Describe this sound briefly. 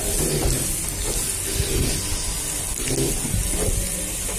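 Hot oil sizzling in a steel ladle with garlic, chillies, cumin and asafoetida frying in it, a tadka for dal. The sizzle is a steady hiss with scattered small pops and crackles.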